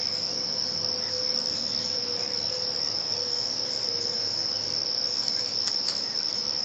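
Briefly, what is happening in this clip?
Steady high-pitched insect chorus trilling without a break, over a fainter steady lower hum, with a few faint scratches and rustles now and then.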